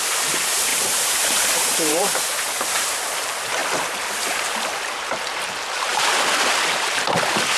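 Steady rushing of river water around a boat, with one sharp knock near the end.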